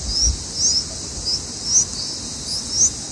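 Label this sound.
nestling bird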